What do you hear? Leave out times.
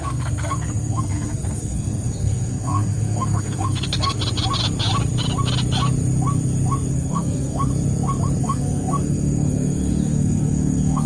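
White-breasted waterhen (ruak-ruak) calls.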